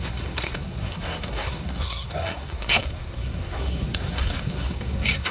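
Mother cat purring faintly and steadily while nursing her newborn kittens, with a couple of short high squeaks about one and a half and two and a half seconds in.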